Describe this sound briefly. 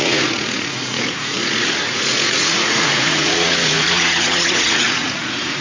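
Several motocross dirt bikes racing on a dirt track, their engines revving up and falling back again and again, growing loudest each time a bike passes close.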